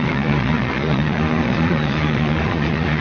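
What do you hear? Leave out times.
Nissan RF10 V10 diesel engine in a new skipjack-tuna fishing boat, running steadily under way on its trial run.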